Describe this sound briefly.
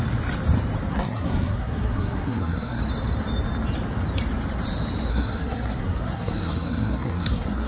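Wild birds calling faintly.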